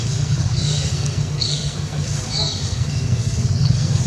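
Outdoor ambience: a steady low hum under short, high, falling chirps that repeat about once a second.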